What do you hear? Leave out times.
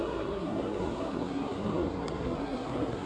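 Ocean surf breaking and washing around shoreline rocks, a steady rushing wash of water.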